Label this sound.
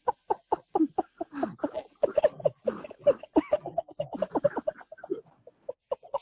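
laughter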